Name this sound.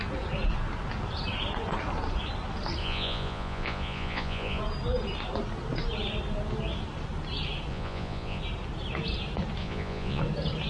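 bird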